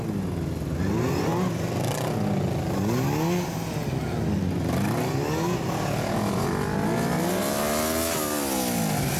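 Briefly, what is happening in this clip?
Motorcycle engine revving up and falling back again and again as the bike accelerates out of and slows into tight turns around cones.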